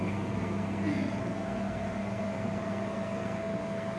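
Steady mechanical hum with a constant low tone and a fainter higher tone, like a machine or fan running, unchanging throughout.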